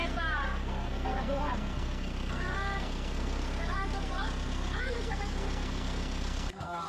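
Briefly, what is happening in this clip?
Engine of an open-top jeep-type utility vehicle running as it drives over a gravel riverbank, its revs rising and falling a few times.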